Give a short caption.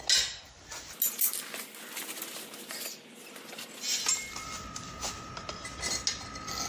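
Scattered sharp metal clinks and taps as a freshly cast ingot is handled with steel tongs.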